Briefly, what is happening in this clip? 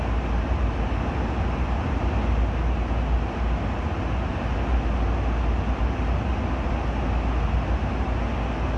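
Airliner cabin noise in flight: the steady rumble of the jet engines and airflow, heaviest in the deep bass and unchanging throughout.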